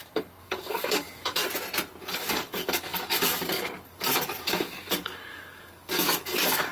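Small baking pan being pushed through a 1997 Kenner Easy Bake Oven with its pan pusher: a run of light scrapes and clicks, with two louder clusters about halfway and near the end.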